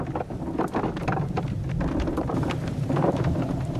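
A car driving, heard from inside, with a steady low rumble and a rapid, irregular clattering rattle. One viewer takes it for the car being broken, the other for a monster following it, whose noise sounds like rubber or plastic wheels.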